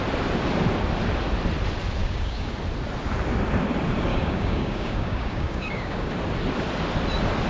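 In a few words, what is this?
ocean waves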